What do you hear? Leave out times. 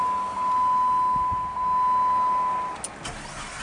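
Dashboard warning chime in a 2005 Chrysler PT Cruiser sounding as a steady tone in five long pulses.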